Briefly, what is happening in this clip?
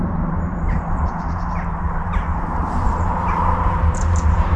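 Outdoor riverside ambience: birds giving short calls several times over a steady low rumble.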